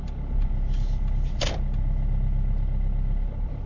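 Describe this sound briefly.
Car engine running low and steady while reversing slowly into a parking bay, with the parking sensors sounding.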